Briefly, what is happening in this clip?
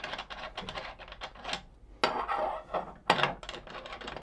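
Irregular metallic clicks and clinks as nuts, washers and a metal mounting bracket are handled and fitted by hand onto a traffic light's mounting knuckle.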